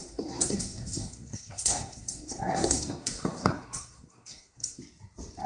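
A dog and a puppy play-fighting: short yips and whimpers mixed with scuffling and paws clattering on a tile floor, in uneven bursts.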